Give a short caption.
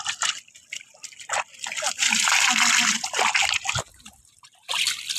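Small fish flapping and wriggling in a wet mesh net, giving scattered wet patters and clicks.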